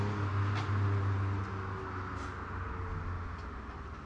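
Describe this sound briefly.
A motor vehicle drives past on the street.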